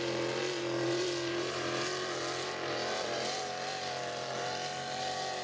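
Lifted pickup truck's engine held at steady revs under heavy load as it drags a school bus, its pitch wavering only slightly.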